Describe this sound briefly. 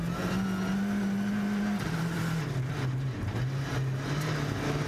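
Škoda Fabia R5 Evo rally car's turbocharged 1.6-litre four-cylinder engine heard from inside the cockpit, driven hard with its revs rising and falling again and again through gear changes.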